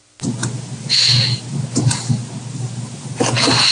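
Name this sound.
microphone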